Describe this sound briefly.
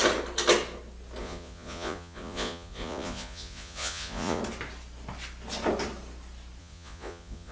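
Bar clamps being slid, set and tightened on a bent plywood lamination.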